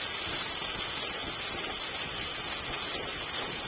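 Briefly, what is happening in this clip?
Heavy rain pouring down in a storm: a steady, even hiss of downpour.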